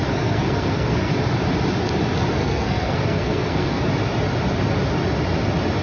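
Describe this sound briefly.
Steady low background noise, even throughout, with no distinct knocks or rustles standing out.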